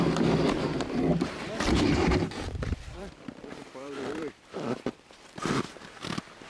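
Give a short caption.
Irregular knocks, scrapes and crunches of fish and gear being handled on snow, with scattered sharp knocks of uneven spacing.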